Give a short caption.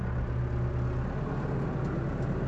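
Tractor engine running steadily as the tractor moves off pulling a potato planter.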